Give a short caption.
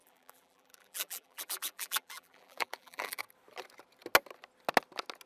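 Scattered clicks and taps of plastic dry verge units being handled and fitted.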